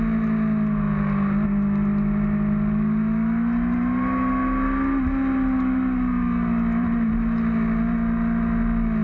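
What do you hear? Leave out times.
2008 Yamaha R6's inline-four engine at racing speed.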